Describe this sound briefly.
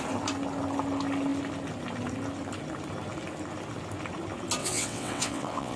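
Duck curry bubbling and sizzling in a wok while a spatula stirs it, scraping and knocking against the pan several times.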